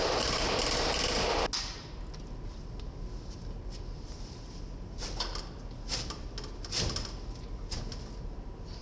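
Truck's diesel engine running loud and steady, which cuts off suddenly about two seconds in. It is followed by scattered light clicks and knocks of hands and tools on metal as the fuel tank is refitted under the truck.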